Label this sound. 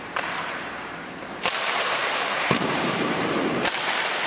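hockey stick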